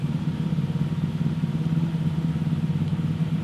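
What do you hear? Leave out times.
Rally car engine running at idle.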